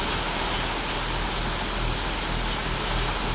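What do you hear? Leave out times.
A boat's engines running steadily at trolling speed under a constant rush of wake water.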